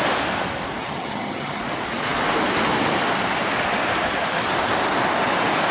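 Small ocean waves breaking and washing through the shallows. The surf swells loudest right at the start and again near the end.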